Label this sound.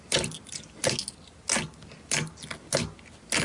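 slime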